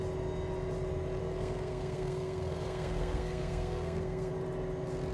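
Cat SG-18B high-flow stump grinder's cutting wheel grinding into a stump, driven hydraulically by a Cat compact track loader whose engine is run up to high idle. A steady, even machine hum with a constant tone.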